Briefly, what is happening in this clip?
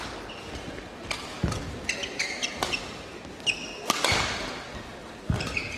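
Badminton rally in a large, echoing sports hall: repeated sharp racket strikes on the shuttlecock and short shoe squeaks on the court floor, with voices from around the hall.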